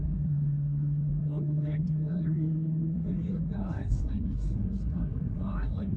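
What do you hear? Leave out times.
Car engine and road noise droning steadily inside the cabin while driving.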